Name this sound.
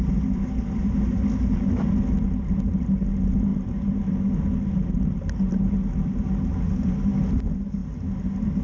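wind noise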